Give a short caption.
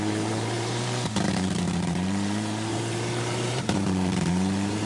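Two car burnouts, one after the other.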